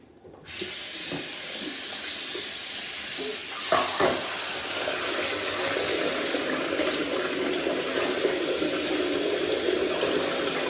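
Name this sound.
water tap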